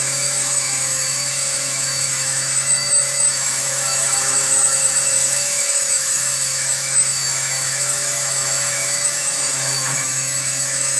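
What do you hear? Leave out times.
Align T-Rex 250 DFC Pro electric RC helicopter spooling up and flying. After a few faint clicks.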